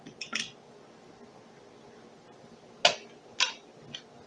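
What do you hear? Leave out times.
Short sharp clicks and scrapes of the small plastic and metal parts of an HO scale model locomotive being handled and fitted together, coming in three rough pairs.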